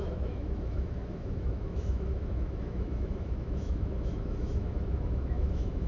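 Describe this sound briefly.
Inside a Budd gallery commuter coach rolling along at speed: a steady low rumble of wheels on rail and car body, with scattered light clicks and rattles.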